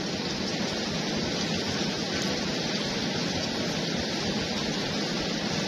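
Steady rain falling, an even hiss with no separate drops or gusts standing out.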